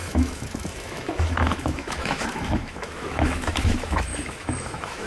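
Mountain bike rolling over a rough dirt singletrack: irregular knocks, rattles and dull thumps as the bike and camera jolt over bumps in the trail.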